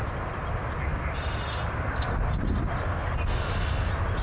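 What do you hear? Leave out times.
A steady, low outdoor rumble fills the background, strongest in the bass. A few short bird calls sound over it.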